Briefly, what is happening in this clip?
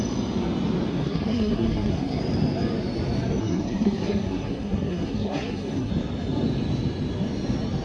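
LHB passenger coaches of an Indian express train rolling past along the platform.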